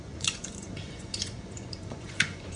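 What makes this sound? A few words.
squeeze bottle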